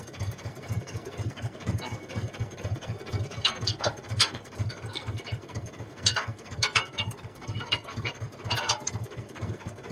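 A tractor's diesel engine idling with a slow, even thump, while the top link of the three-point hitch is screwed in. The hitch gives sharp metallic clicks and clinks several times, the loudest about three and a half, six and eight and a half seconds in.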